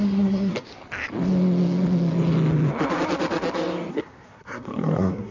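A man imitating an old Mercedes-Benz diesel truck engine with his voice. He holds two long droning notes, the second sinking slightly in pitch, then breaks into a rougher, hissing growl for about a second. Shorter, fainter engine noises follow near the end.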